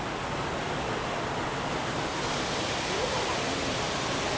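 Waterfall rushing steadily into a pool, a constant loud hiss of falling water that grows slightly louder and brighter about halfway through.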